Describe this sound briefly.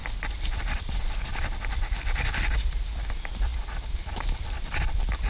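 A runner's footfalls on a dirt and rocky trail, coming unevenly, with heavy breathing, over a steady low rumble from wind and movement on a body-worn camera's microphone.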